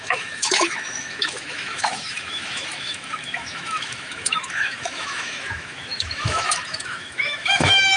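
Wet nylon gill net being lifted and pulled by hand as fish are picked out, water dripping and sloshing, with scattered sharp knocks, the loudest about half a second in. A few short pitched calls sound near the end.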